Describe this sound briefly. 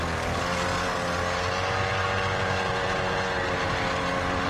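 Small petrol engine of a mini garden tiller (cultivator) running steadily.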